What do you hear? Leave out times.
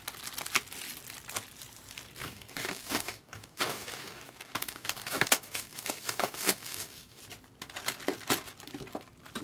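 Trading card pack wrappers crinkling and tearing as packs of Topps Chrome cards are opened and handled: an irregular run of rustles and crackles.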